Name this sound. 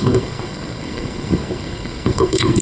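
lock pick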